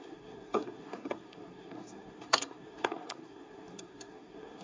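Computer keyboard keys being typed in scattered, irregular keystrokes, one sharper than the rest about halfway through, over a faint steady hum.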